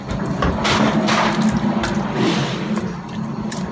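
Water being run and poured for the cooking pot, with a few sharp knocks of a cup or utensil about a second in, over a steady low hum.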